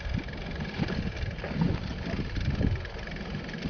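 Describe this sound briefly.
Mountain bike rolling over a rough dirt trail: an uneven low rumble of tyres and rattling bike.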